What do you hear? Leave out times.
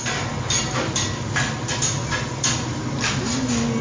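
Busy sandwich-shop prep line.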